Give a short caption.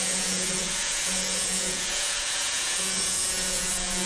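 Small electric angle grinder cutting through the plastic hood of a ride-on mower, the disc hissing steadily against the material while the motor's note wavers and dips as the disc bites.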